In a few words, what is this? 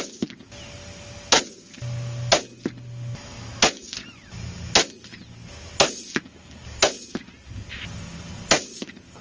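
rifle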